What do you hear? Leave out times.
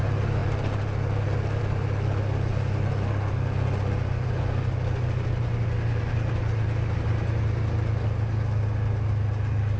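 ATV engine running steadily while riding a trail, a constant low hum with no big changes in speed.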